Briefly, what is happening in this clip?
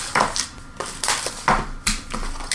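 Plastic wrappers crinkling and tearing as a box of hockey cards is opened, with scattered taps and rustles from handling the cardboard box.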